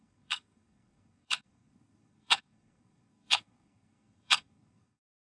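Quartz clock ticking once a second, five sharp ticks, each a little louder than the last.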